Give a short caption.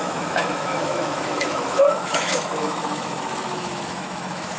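TTC CLRV (Canadian Light Rail Vehicle) streetcar rolling slowly around the loop's curve at close range: a steady running hum from its motors and wheels, with sharp clacks as the wheels cross rail joints and switches.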